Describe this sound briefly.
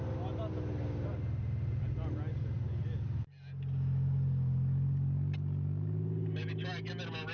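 Engines of lifted Toyota 4Runners running at low speed, their pitch rising and falling as they are revved. The sound comes in several short takes that cut off abruptly.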